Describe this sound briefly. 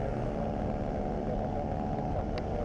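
Riding a Yamaha NMAX 155 scooter on a wet road: a steady rush of wind and tyre noise on the microphone, with engine hum underneath.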